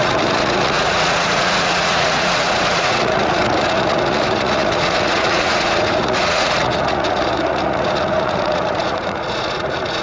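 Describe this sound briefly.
A vehicle's engine running steadily under a loud rushing noise while riding along a gravel track.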